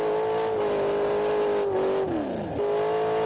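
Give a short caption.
Demolition derby car engines heard from just above the open engine bay, revving up and down again and again as the cars back up and charge.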